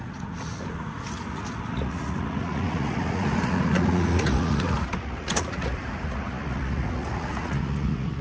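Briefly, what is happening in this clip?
A vehicle passing by.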